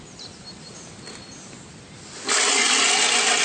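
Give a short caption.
The clockwork spring motor of a 1960s West German tin toy speedboat runs with a steady mechanical whirr and buzz, fading slowly.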